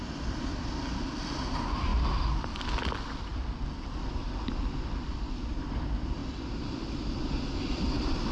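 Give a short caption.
Rough sea breaking and churning into white water around a sea kayak, with wind buffeting the microphone.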